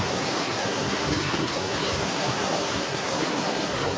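Steady hiss of rain falling on a hard surface, with faint voices underneath.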